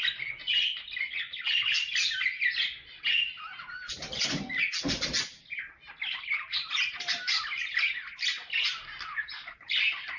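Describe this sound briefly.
Budgerigars chattering in a rapid, unbroken run of warbles, squawks and chirps.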